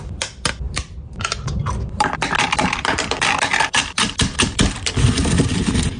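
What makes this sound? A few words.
mortar and pestle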